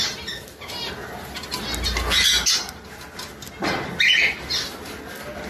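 Sun conures calling and flapping their wings, with two louder bursts about two and four seconds in. The sound cuts off suddenly near the end.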